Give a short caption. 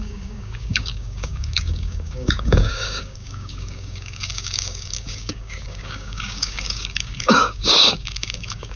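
Close-up chewing and biting of a person eating fish curry and rice by hand: a steady run of short mouth clicks and smacks.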